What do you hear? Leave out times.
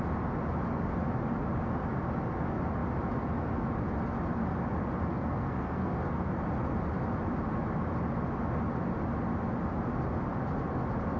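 Embraer E145 regional jet in flight, heard from inside: a steady, unbroken rush of airflow and turbofan engine noise with a low hum.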